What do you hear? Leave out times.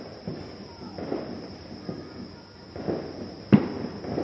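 Firecrackers going off: a scattering of pops.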